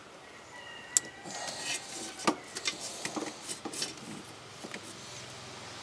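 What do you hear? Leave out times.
Hand tools and engine parts being handled: faint, scattered clicks and light knocks, about half a dozen.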